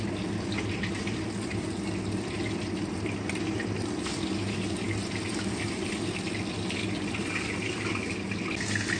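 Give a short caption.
Rohu fish pieces deep-frying in hot oil in an iron kadhai: a steady sizzle over a low hum, with a few clinks as the pieces are turned.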